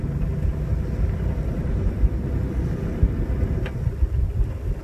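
Low, uneven rumble of wind buffeting the microphone, with irregular gusty peaks.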